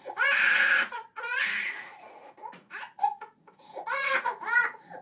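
Toddler crying hard while being given a shot. There are two long strained screams about half a second and a second in, and quick pulsing sobs near the end.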